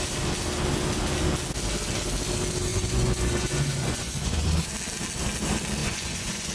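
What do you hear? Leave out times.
Electric arc welding: the arc gives a steady crackling hiss.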